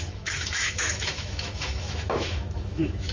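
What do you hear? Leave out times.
Hand pepper grinder twisted in quick, crackly grinding bursts over raw pork chops.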